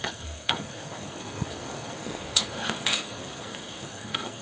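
Metal spatula stirring and scraping onions and tomatoes in a kadai, with a few sharp clinks and scrapes against the pan, the loudest about two and a half and three seconds in. A faint steady sizzle of the frying runs underneath.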